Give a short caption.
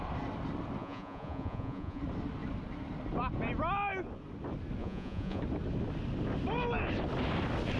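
Breaking surf and whitewash rushing around a surf boat, with wind buffeting the microphone.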